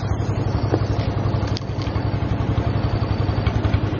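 A small engine running steadily with a fast, even throb. A sharp click comes right at the start.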